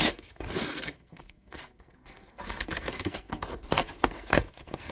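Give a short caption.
Clear plastic packaging tray of a trading-card collection box crinkling and crackling as it is handled and pulled out, with repeated sharp snaps and clicks.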